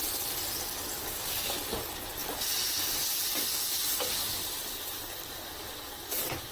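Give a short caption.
Diced pork and bacon frying in a pan with tomato puree, sizzling while a wooden spoon stirs them, with a few knocks of the spoon on the pan.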